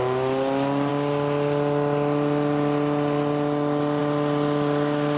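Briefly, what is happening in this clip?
Portable fire pump's engine running flat out, a loud steady high-revving drone while it pumps water through the hose lines to the nozzles.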